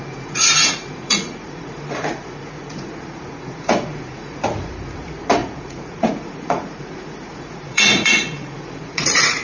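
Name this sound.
ladle and pot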